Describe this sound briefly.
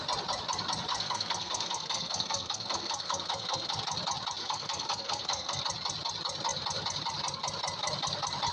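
Diesel engine of a mobile rice huller running steadily with an even, fast pulse, turning the huller through a set of V-belts.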